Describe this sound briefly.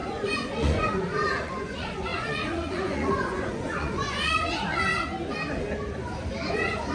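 Several young children playing and calling out in high voices, mixed with chatter.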